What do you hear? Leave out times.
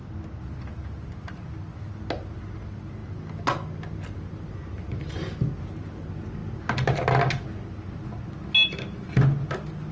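Scattered plastic clicks, taps and knocks of hands handling a toy RC off-road truck's battery compartment: opening the cover and fitting the battery pack. A low steady hum sits underneath.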